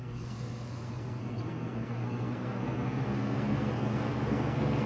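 Vintage first-generation Lakewood P-237 electric fan switched to high: its motor hums steadily while the rush of air from the blade grows gradually louder as it spins up to speed.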